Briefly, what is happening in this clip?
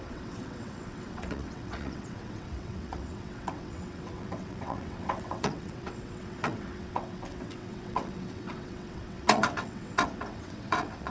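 Irregular sharp clicks and knocks of hand tools being handled at a Land Rover's wheel, over a steady low hum.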